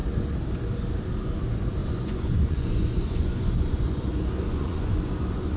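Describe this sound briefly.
LIFT HERO CPD30 80V lithium-ion electric forklift driving and working its forks: a steady low rumble.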